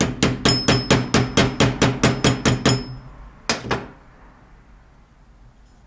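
Rapid metal-on-metal tapping on the parts of a hydraulic jack, about six sharp taps a second for three seconds with a high ringing note, then one more knock about a second later.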